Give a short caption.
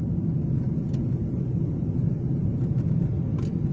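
Steady low roar of jet engines and rushing air heard inside an airliner's cabin in flight.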